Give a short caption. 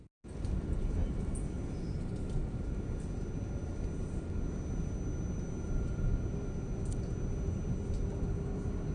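Alstom Citadis 302 tram under way, heard from inside.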